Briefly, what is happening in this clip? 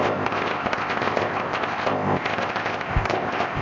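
A pagara, a very long string of firecrackers, going off in a continuous rapid crackle of bangs that never lets up.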